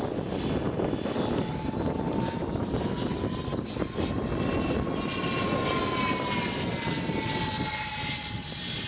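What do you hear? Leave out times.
Twin electric ducted fans of a Freewing Messerschmitt Me-262 RC model jet in flight: a steady high whine over a rushing noise.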